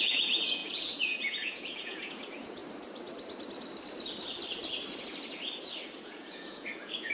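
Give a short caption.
Birdsong.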